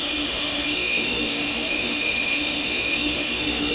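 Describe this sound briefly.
Handheld electric sander running steadily against cured fairing compound on a fiberglass boat transom: a constant motor hum with a high sanding hiss.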